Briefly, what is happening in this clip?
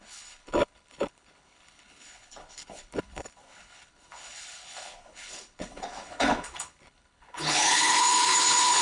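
Knocks, scrapes and slides of wooden furniture panels being moved and handled.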